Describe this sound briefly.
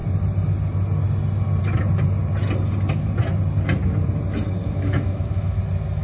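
Diesel engine of a Hitachi ZX210F amphibious excavator running steadily under work, with scattered short clanks and knocks as the bucket digs into the muddy bank.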